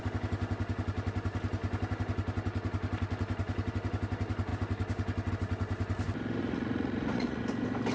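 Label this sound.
ATV engine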